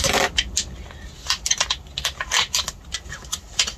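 Sheet of heat transfer vinyl crackling and crinkling as it is peeled away by hand while being weeded, a string of irregular short crackles, loudest about a quarter second in and again about two and a half seconds in.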